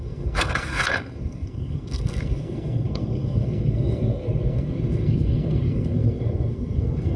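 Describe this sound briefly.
Freshly cast lead toy parts and metal tools handled on a steel plate: scattered sharp clinks and taps.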